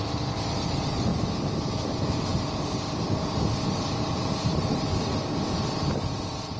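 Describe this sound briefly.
Portal-type touchless car wash machine running as its gantry travels along a foam-covered car: a loud, steady rushing noise of machine and water with a faint whine of several steady tones.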